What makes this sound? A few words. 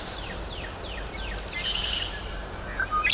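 animal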